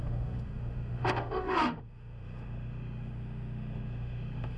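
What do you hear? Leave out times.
Vehicle engine and road noise heard from inside the cab while driving.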